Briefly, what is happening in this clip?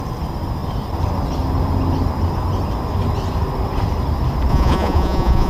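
Outdoor ambience at the water's edge: a low rumble of wind on the microphone under a faint steady high whine, with scattered small clicks and trickling water as a catfish is netted and lifted from the water.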